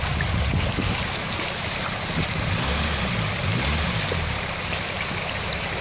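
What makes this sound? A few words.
off-road vehicle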